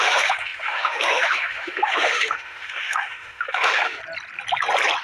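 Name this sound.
water splashing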